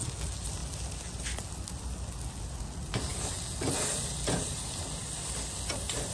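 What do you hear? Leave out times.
Meat sizzling on a wire grill rack over a charcoal fire: a steady hiss with a few short, sharp crackles scattered through it.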